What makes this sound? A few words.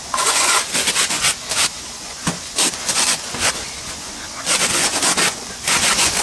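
carpet removal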